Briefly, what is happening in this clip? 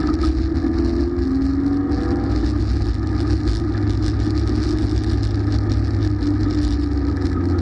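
Race car engine heard from inside the cockpit, running loud and steady, its pitch rising and falling a little with the throttle as the car laps the dirt oval.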